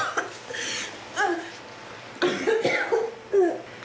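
A woman coughing in a series of short, rough bursts, about six times: the staged coughing of a wounded victim on the floor.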